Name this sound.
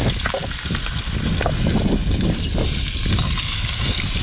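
water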